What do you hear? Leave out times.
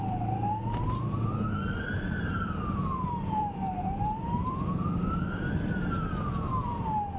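Ambulance siren on an emergency run, heard from inside the cab.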